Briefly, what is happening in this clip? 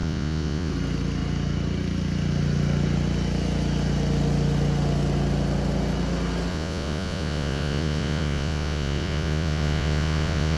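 Cub Cadet 106 lawn tractor's single-cylinder Kohler engine running steadily under load with the mower deck cutting grass.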